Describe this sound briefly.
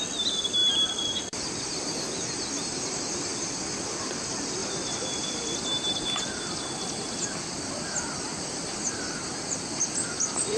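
Rural outdoor ambience: a steady high-pitched drone of insects, with scattered short chirps and whistled calls of small birds.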